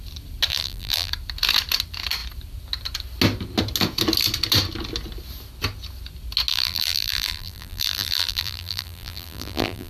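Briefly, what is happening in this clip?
Hard plastic parts of a DX Kerberios combining toy robot being pulled apart and refolded by hand: irregular clicks, snaps and rattles of joints and pegs.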